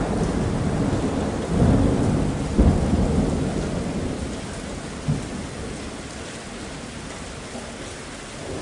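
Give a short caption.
Steady rain with thunder.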